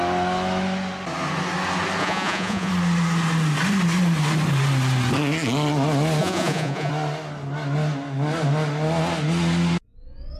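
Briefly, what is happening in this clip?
Renault Clio II rally car's engine revving hard at full throttle, its pitch climbing and falling back with each gear change.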